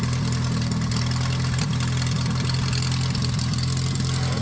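Opel truck engine idling steadily.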